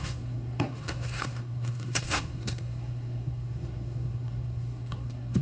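Thin gold leaf and its tissue backing paper rustling and crackling as fingers lay it on and press it down onto a tacky gilded frame: a few short, soft crackles and taps scattered through, over a faint steady hum.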